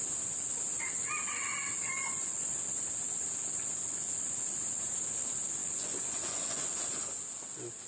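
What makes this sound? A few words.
junglefowl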